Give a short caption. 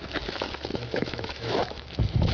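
Crumpled brown paper wrapping crinkling and rustling as it is snipped with scissors and pulled open by hand.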